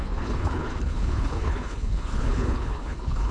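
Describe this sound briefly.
Mountain bike descending a rough downhill trail at speed: a steady low rumble of wind on the microphone with continual rattling and knocks of the tyres and frame over roots and rocks.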